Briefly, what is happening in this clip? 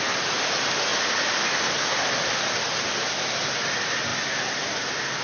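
Steady, even rushing of running water, with faint snatches of distant voices now and then.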